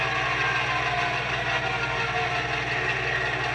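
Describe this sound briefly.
Diesel locomotive sound, an engine running steadily.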